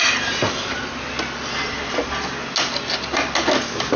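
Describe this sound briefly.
Irregular clicks and taps of small metal and plastic parts on a Janome Memory Craft 5200 sewing machine as the presser foot is unclipped and a walking foot is fitted onto the presser bar.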